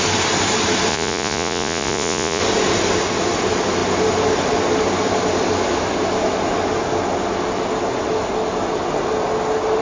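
Class 150 Sprinter diesel multiple unit moving away under power, its underfloor Cummins diesel engines running with a steady drone and a held whine, slowly fading as it recedes.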